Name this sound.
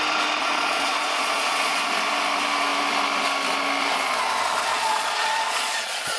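circular saw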